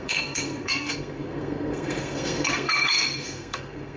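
Metal spoon scraping and clinking against a plate as soft boiled phulkiyan are pushed off it into a dish of yogurt. A few sharp clicks come in the first second, then a cluster of ringing clinks about three seconds in and one last click.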